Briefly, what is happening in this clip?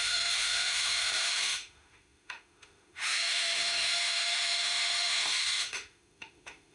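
Small cordless electric screwdriver whirring in bursts as it backs out the screws of an Intel NUC mini PC's bottom cover. There are a few short blips first.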